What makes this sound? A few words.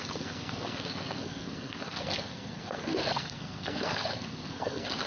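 water splashing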